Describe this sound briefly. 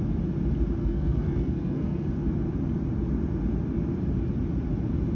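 Cabin noise inside a Boeing 737-800 taxiing after landing: the steady low rumble of its CFM56 engines at idle and the airframe rolling.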